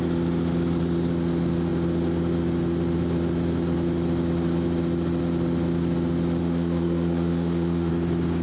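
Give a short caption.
Cabin drone of a De Havilland Canada Dash 8-400 in cruise flight: its two Pratt & Whitney PW150A turboprops and propellers give a steady low hum made of several fixed tones, with a thin high tone above, heard from inside the passenger cabin.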